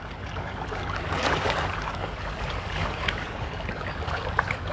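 Small river waves lapping and washing, a soft uneven wash with a few light splashes.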